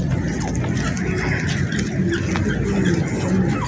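Birds calling faintly: scattered short chirps, over a steady low background hum.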